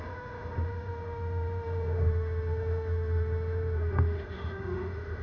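Steady whine of a Razor electric motorcycle's motor and chain drive under way, its pitch sinking a little about four and a half seconds in and then rising again as the speed changes. A low rumble runs underneath, with a couple of brief knocks.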